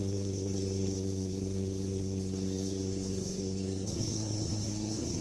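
Yamaha MT-25's parallel-twin engine idling through a fresh R9 H2 full-system exhaust, a steady deep drone. Its pitch steps slightly about four seconds in.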